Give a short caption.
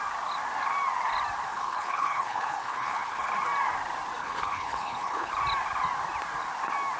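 A huge flock of common cranes calling in flight: a dense, continuous chorus of many overlapping trumpeting calls.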